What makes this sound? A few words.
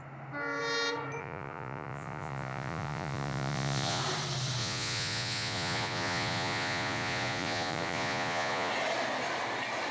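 passing train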